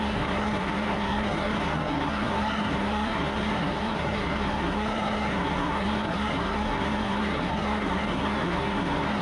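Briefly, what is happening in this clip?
Honda EU2000 inverter generator's single-cylinder four-stroke engine running steadily on gas through a conversion kit, at a constant speed, with its side cover off.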